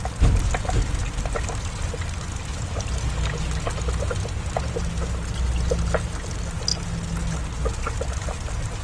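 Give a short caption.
A stream of water pours and trickles into a small pond, with a steady splashing and many small plinks.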